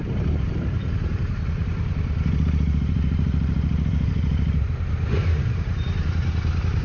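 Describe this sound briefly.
Kawasaki Z900's inline-four engine running while riding, with wind rushing over the microphone.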